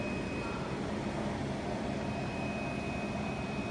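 UV flatbed printer running: a steady hum with a thin, constant high whine over it.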